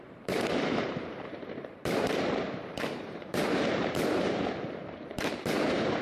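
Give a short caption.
Lambada 100-shot, 20 mm fireworks battery firing shot after shot.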